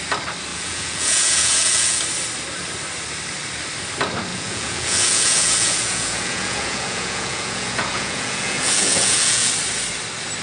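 Standing QJ 2-10-2 steam locomotive giving off steam in regular loud hisses about every four seconds, each a second after a sharp click, over a steady low rumble.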